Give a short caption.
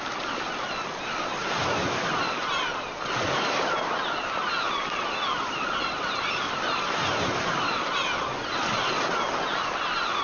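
Sea surf washing over a rocky, weed-covered foreshore, with wind.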